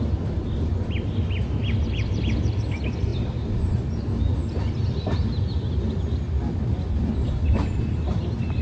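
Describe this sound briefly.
Steady low rumble of a moving train.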